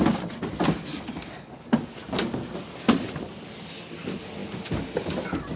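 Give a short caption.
Indistinct children's voices.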